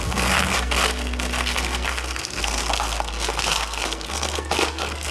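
Clear plastic packaging bag crinkling and crackling as hands handle and unwrap a vacuum-cleaner accessory, with a few louder crackles along the way.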